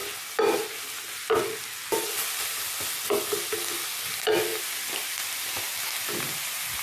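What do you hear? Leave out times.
Sliced mushrooms frying in a pan, stirred with a wooden spatula.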